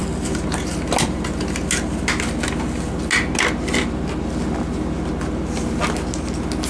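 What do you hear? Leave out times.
Puggle puppies playing, making scattered sharp clicks and taps.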